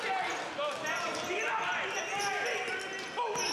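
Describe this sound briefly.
Basketball game sounds in a gym: a ball bouncing on the hardwood court amid indistinct shouting voices, echoing in the large hall.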